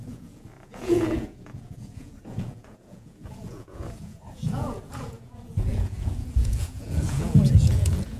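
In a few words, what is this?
murmur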